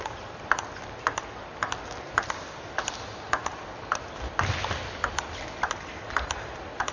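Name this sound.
table tennis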